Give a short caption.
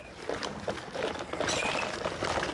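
Plastic toy dump truck pushed over dry dirt and gravel.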